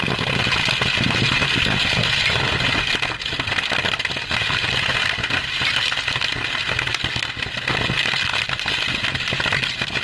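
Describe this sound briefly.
A pile of unserviceable ammunition, including 20mm and 5.56mm cartridges, burning off in a disposal pit.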